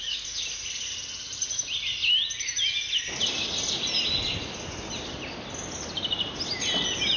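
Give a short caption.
A dense chorus of many short, high chirping calls, overlapping without a break.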